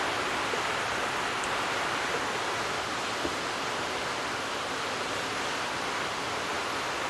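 A steady, even rushing hiss of background noise, unchanging throughout, with a couple of faint light clicks from hand tools working on the engine.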